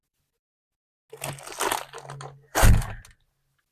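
Rustling and crinkling as things are handled inside a van, then a single loud thump a little before three seconds in.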